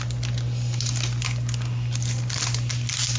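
Foil wrapper of a mini Pokémon booster pack crinkling in scattered bursts as hands handle it and tear it open, busiest about two and a half seconds in.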